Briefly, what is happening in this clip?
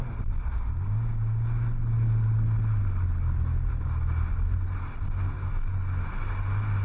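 Jet ski engine running hard at speed.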